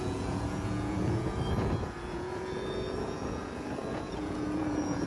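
Cammed Ford Lightning pickup's V8 at full throttle in a roll race, heard from inside the cab, its pitch climbing steadily. There is a brief break in the pull about one and a half seconds in.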